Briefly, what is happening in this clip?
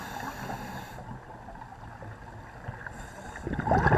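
Scuba regulator breathing underwater.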